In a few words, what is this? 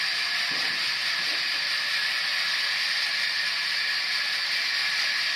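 band saw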